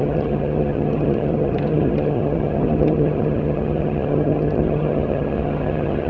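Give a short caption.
Steady engine and road noise of a vehicle driving along a road, with a constant hum.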